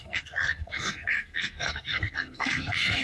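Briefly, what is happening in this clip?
A group of dogs, pugs among them, play-fighting.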